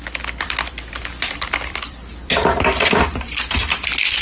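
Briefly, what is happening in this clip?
Hands handling a plastic toy remote-control pickup truck and its hand-held remote: irregular clicks, taps and plastic knocks.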